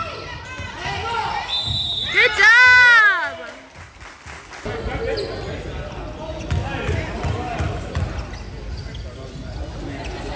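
Basketball game sounds in a gym: a short high whistle about two seconds in, then a loud drawn-out shout that rises and falls in pitch, the loudest sound here. After it, a basketball bounces on the hardwood floor among background voices.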